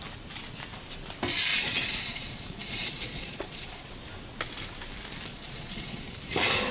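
Wood campfire crackling with scattered small pops while the burning logs are poked and stirred with a stick, with a rustling scrape about one and a half seconds in. Near the end a single sharp clink rings on briefly.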